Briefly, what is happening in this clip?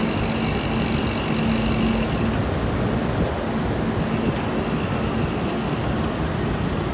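Wind rushing over the phone's microphone and road noise while riding a bicycle on a city street.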